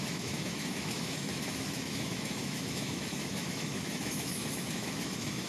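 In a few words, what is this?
freight train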